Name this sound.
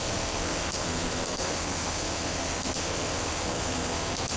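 computer mouse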